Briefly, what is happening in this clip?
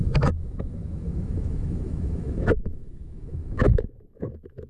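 Underwater noise picked up by a camera in its waterproof housing: a steady low rushing rumble of moving water, with scattered sharp clicks and knocks.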